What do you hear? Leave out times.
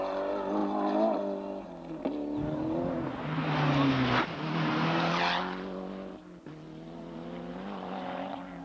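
Rally cars speeding along a gravel stage, engines revving up and dropping through gear changes, with gravel hiss.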